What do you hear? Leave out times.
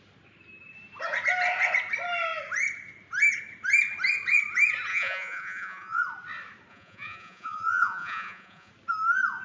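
Asian koel calling: loud, repeated 'koo-oo' notes that rise sharply in pitch, strung in bouts of fast runs several notes long.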